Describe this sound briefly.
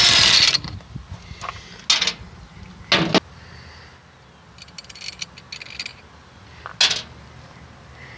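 Cordless impact gun hammering in three bursts.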